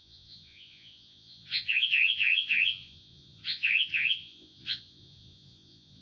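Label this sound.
bulbul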